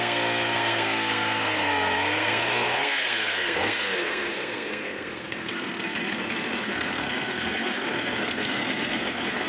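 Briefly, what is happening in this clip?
Partner two-stroke chainsaw running at full throttle. Its engine note swings up and down a few times.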